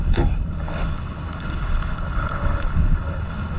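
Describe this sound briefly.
Baitcasting reel being worked by hand on a retrieve.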